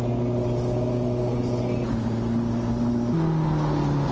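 Ferrari 458's 4.5-litre V8 running under way as the car is driven, with an even engine note that steps down in pitch about three seconds in.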